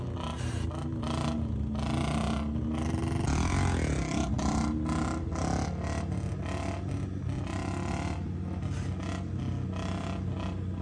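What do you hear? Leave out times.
Motorcycle engines running and revving while a Royal Enfield Bullet 350 single-cylinder is held up in a wheelie, with a chasing sport bike's engine and wind noise at the microphone.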